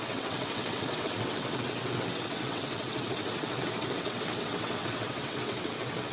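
Farm machine's engine running steadily: a loud, even mechanical noise with a strong hiss in the high range and no change in pace.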